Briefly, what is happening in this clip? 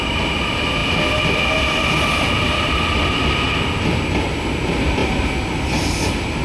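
JR Kyushu 813 series six-car electric train pulling out and picking up speed as it passes.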